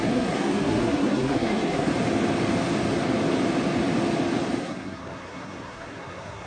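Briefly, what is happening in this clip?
Concrete mixer truck's engine running steadily, close and loud, while it discharges concrete down its chute.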